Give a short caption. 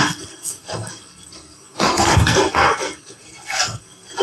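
Handling sounds: a banana leaf rustling as it is laid on a plastic cutting board and a stainless steel bowl of batter being gripped and moved. Scattered short knocks.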